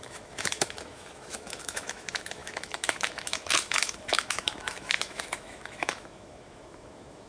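Newspaper draped over a wire cage trap crinkling and rustling as the trap is handled and set down: a run of quick crackles lasting about five seconds, then stopping.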